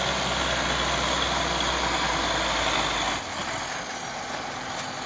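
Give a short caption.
Fiatagri 180-90 tractor's six-cylinder diesel engine running steadily while pulling a deep plough.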